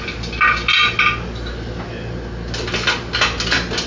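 Metal clanks and clinks from handling the cast-aluminium lid of an All-American 921 pressure canner: two louder ringing clanks about a second in, then several lighter taps around three seconds.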